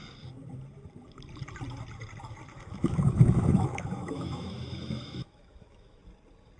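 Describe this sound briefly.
Scuba diver breathing through a regulator underwater.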